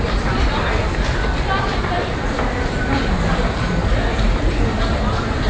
Minquan West Road Station, Taipei City - soundwalk
walking in the Minquan West Road Station, Sony PCM D50 + Soundman OKM II
台北捷運中和線, 16 July 2013